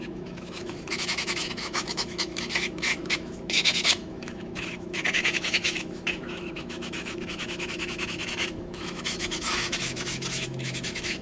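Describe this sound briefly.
Hand-sanding the edges of a cured carbon fiber ornament with a sheet of sandpaper.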